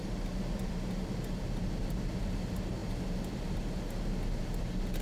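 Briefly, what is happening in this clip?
Car cabin noise while driving.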